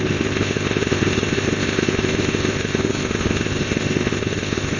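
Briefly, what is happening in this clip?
1965 Wheel Horse 875's 8-horsepower engine running steadily while its Sundstrand hydrostatic transmission is tested after a linkage repair.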